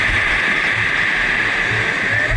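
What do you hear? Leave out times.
Small waves breaking and washing up a sandy beach.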